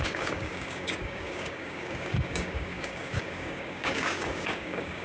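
Paper pages of a thin instruction booklet being flipped and rustled by hand, in short scattered bursts, the busiest about four seconds in.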